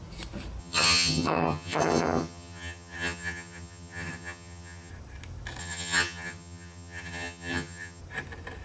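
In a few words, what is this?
chisel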